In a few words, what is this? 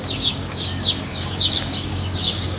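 rooster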